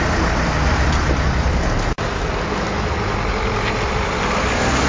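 Street traffic noise: cars running along a town road, steady throughout, with a momentary dropout about two seconds in.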